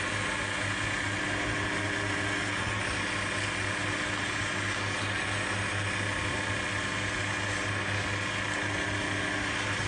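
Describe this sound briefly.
Optician's hand edger running with a steady motor hum while the edge of an Essilor Varilux Digitime progressive lens is ground by hand against its spinning wet wheel, a continuous grinding rasp over the hum.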